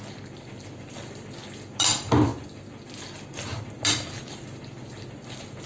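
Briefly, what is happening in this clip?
Metal utensils clinking and scraping against a glass bowl while a yogurt-dressed salad is stirred and tossed. The clinks come irregularly, sometimes several in quick succession.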